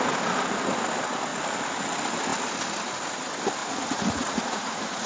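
Steady outdoor hiss, with a few soft knocks and rustles from walking through tall grass.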